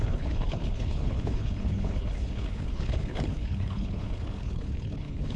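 Specialized Turbo Creo e-road bike riding over a bumpy dirt trail: a continuous rumble and rattle of tyres and frame, with sharp knocks from bumps about three seconds in and, loudest, near the end.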